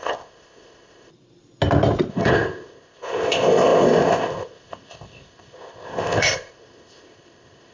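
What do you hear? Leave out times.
Liquid poured into a ceramic mug: a faint thin pour from a stainless steel jug.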